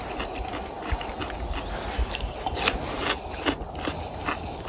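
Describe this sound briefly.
A person chewing a bite of fresh cucumber: soft, irregular crunches, a few louder than the rest.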